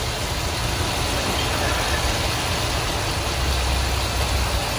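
Steady, even hiss of food cooking on the stove.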